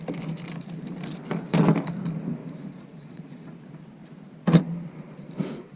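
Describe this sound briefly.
Costume jewelry and metal chains jangling and clinking as gloved hands rummage through and lift them from a plastic jewelry box.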